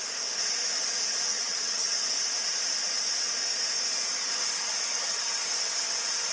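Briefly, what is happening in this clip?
Homemade propane jet engine built from a T3/T4 turbocharger running steadily.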